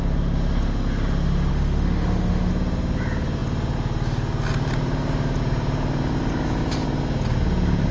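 A motor running steadily with a low hum, its pitch drifting slightly a couple of times.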